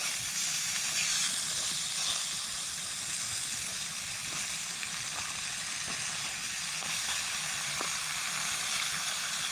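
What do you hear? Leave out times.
Bacon sizzling and crackling in a foil Jiffy Pop popcorn pan on a camp stove.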